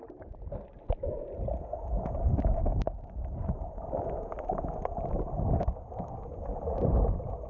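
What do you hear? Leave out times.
Seawater heard from a camera held underwater.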